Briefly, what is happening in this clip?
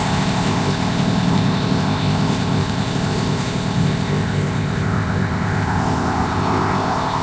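Duricut 820 walk-behind lawn mower's 159cc four-stroke engine running steadily under load as it cuts grass, a continuous even drone.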